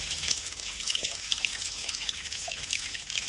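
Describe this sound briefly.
Steady trickle of water pouring into a koi pond.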